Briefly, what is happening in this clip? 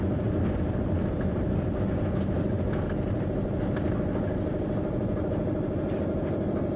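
Train running, heard from inside the driver's cab.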